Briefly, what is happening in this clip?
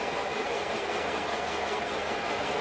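A train's engine idling, a constant even hum that does not change.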